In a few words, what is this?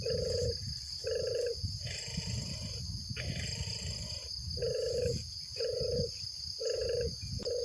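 animal call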